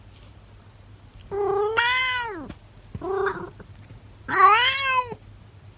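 An elderly calico cat meowing: three drawn-out meows, each rising and then falling in pitch, the middle one short, with a fourth starting at the very end.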